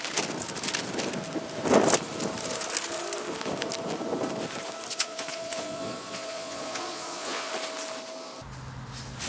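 A large sheet of paper crackling and rustling as it is smoothed by hand and taped onto a granite gravestone, in many short irregular crackles with a louder rustle about one and a half seconds in. A faint steady hum sounds behind it and stops near the end.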